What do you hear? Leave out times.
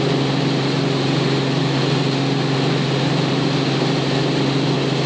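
Helicopter engine and rotor noise heard from inside the cabin in steady cruise: a loud, unchanging low hum with a faint high whine above it.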